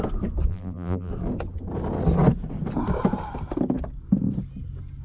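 Scattered knocks and handling clatter on a fiberglass boat deck while a fish is being fought on rod and reel.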